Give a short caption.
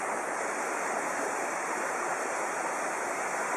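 Small waterfall cascading over rock into a pool: a steady rush of falling water.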